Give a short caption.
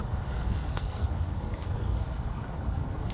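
Wind buffeting the microphone as a steady low rumble, with an even hiss and a thin, steady high-pitched tone running underneath.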